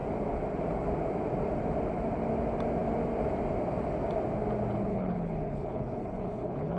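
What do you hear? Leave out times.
Car engine heard from inside the cabin while being driven hard around a race circuit.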